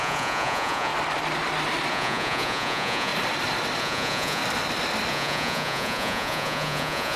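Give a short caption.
G gauge model train running on the track close by: a steady rolling noise of wheels on rail and the motor, with a faint high whine throughout.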